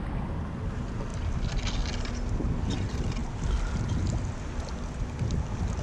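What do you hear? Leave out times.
Wind buffeting the microphone in a steady low rumble, with water sloshing and splashing as a hand net is swept through the harbour water along a concrete quay wall.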